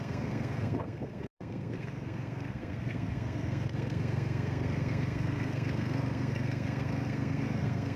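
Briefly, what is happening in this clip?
A small vehicle engine running steadily while riding along a road.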